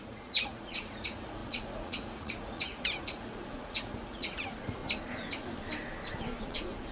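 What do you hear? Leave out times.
Otter chirping.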